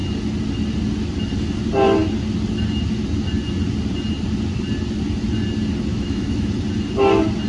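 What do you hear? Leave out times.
Tri-Rail commuter train running with a steady low rumble, heard from inside a passenger coach.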